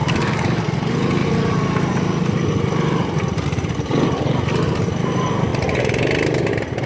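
Honda Big Red three-wheeler's single-cylinder four-stroke engine running steadily under way, close up, with a go-kart's small engine running just ahead.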